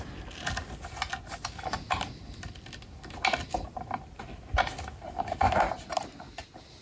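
Small irregular clicks and taps of metal pen parts and a bushing being handled and lined up in a pen press. A few sharper clicks come around three and a half, five and six seconds in.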